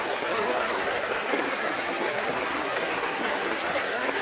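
Shallow forest stream flowing steadily over rocks, an even rushing of water.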